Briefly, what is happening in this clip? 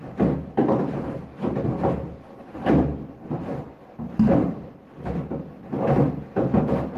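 Hoover front-loading washing machine tumbling a wet bath mat and mops in water.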